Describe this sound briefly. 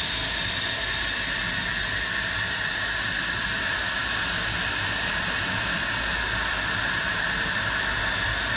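eX-F80 Plus 8 kW fiber laser cutting 25 mm aluminium plate: a loud, steady hiss of high-pressure nitrogen assist gas blasting through the cut.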